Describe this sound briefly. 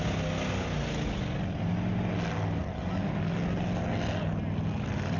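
Lifted mud trucks' engines revving hard on a dirt course, the pitch rising and falling again and again as the throttle comes on and off.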